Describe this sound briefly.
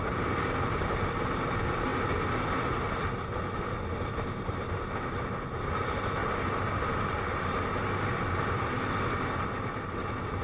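Motorcycle cruising at steady highway speed: the engine running evenly under a constant rush of wind and road noise.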